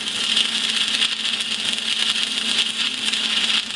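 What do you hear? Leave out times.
Stick-welding arc of a 6011 electrode on steel plate, run on DC from an AHP Alphatig 200X inverter welder: a steady, loud crackling hiss as the rod burns smoothly.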